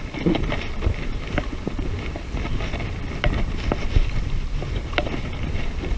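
A Specialized Riprock 20-inch kids' mountain bike rolling along a concrete path, heard through a handlebar-mounted camera: a steady low rumble of tyres and wind on the microphone, with sharp knocks of the bike jolting, the clearest about three and four and a half seconds in.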